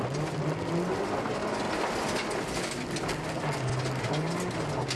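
Honda Civic 1.5's four-cylinder engine under hard acceleration on a rally stage, its revs climbing and dropping in waves through gear changes and corners. Tyres crunch over a broken gravel-and-asphalt surface, with scattered sharp knocks of stones.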